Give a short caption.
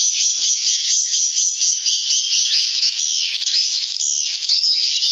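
Swiftlet lure call, the 'mother sound' played to draw edible-nest swiftlets into a bird house: a dense, unbroken, high-pitched chattering twitter of many swiftlet chirps.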